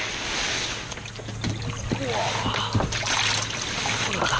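Kayak on a river: a steady wash of water with scattered light knocks and splashes, over a low steady hum.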